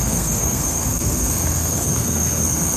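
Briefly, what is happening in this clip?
Night insects, crickets, chirring.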